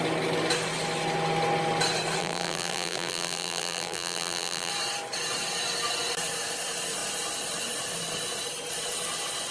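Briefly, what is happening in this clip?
A power tool working on wood, running steadily.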